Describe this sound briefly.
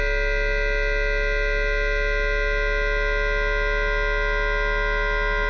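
VVVF inverter and traction motor of a JR East E2-1000 Series Shinkansen (3-level IGBT inverter) in asynchronous PWM mode during acceleration, picked up magnetically with an inductor coil so that only the electrical whine is heard.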